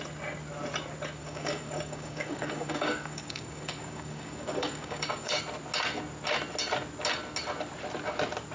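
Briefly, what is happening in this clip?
Irregular light metallic clicks and rubbing from bolts on a motorcycle's rear luggage rack being loosened and turned by hand.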